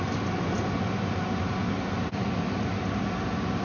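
Steady hum and hiss of a kitchen range hood exhaust fan running over the gas hob.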